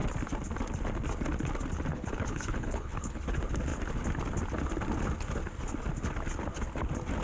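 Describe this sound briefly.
Mountain bike descending a dirt forest trail: tyres rolling over dirt and roots with frequent rattles and clicks from the bike, and wind buffeting the camera's microphone.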